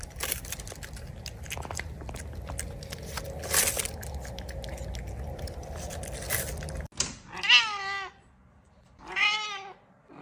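A cat meowing, twice about two seconds apart and a third time just before the end. It follows a continuous noisy hiss with scattered clicks that stops abruptly.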